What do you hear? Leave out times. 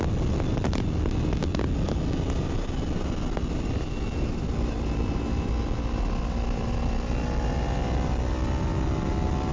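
Kawasaki Ninja motorcycle engine running at road speed, mixed with heavy wind rush on the microphone.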